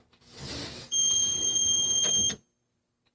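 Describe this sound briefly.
Soft handling rustle.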